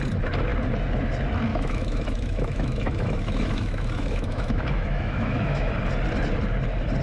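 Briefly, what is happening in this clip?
Steady rumble of wind buffeting an action camera's microphone while knobby mountain-bike tyres roll over a rocky dirt trail.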